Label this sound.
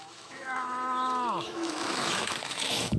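electric scooter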